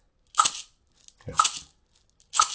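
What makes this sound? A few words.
maraca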